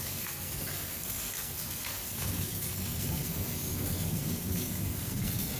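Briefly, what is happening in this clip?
Steady rain hiss with thunder rumbling low several times.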